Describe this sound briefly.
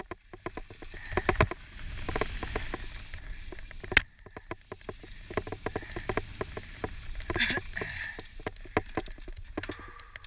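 Wind buffeting the microphone of a mountain bike's on-board camera while it descends a dirt trail, with tyre noise and frequent knocks and rattles from the bike over bumps.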